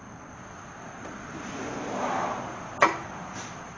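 A tube being fitted down over a connecting rod inside a Mopar 400 engine block, to keep the rod off the block while a stuck piston is driven out: soft handling noise, then one sharp knock about three seconds in, with a much fainter tap just after.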